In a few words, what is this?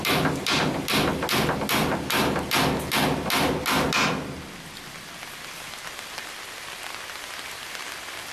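wood striking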